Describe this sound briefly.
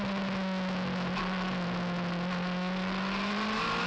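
Yamaha YZF-R1 inline-four engine at racing speed, heard from a camera mounted on the bike.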